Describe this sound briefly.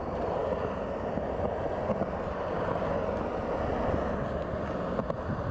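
Skateboard wheels rolling over smooth concrete, a steady rolling noise.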